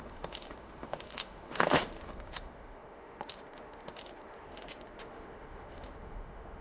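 Footsteps crunching on a gritty concrete floor, with scattered small clicks and one louder crunch about two seconds in.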